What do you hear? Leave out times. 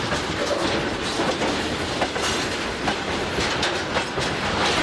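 Freight train of tank wagons rolling past close by: a loud, continuous rush of steel wheels on rail, with a rapid, uneven clickety-clack of the bogies running over the rail joints.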